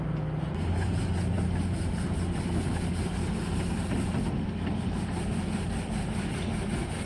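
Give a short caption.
Engine of a farm machine running steadily while sweeping out a concrete bunker silo.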